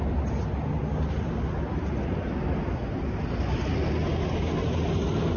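Steady low outdoor rumble of traffic and wind, swelling louder for a couple of seconds near the end.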